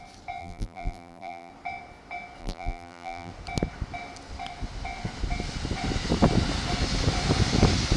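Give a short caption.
A level-crossing warning bell rings in a steady repeating pattern while electric commuter trains pass.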